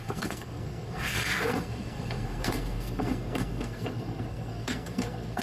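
Scattered clicks and knocks of a Cadence electric fan's plastic parts being worked by hand as its oscillation pin is taken out, with a short scraping rustle about a second in.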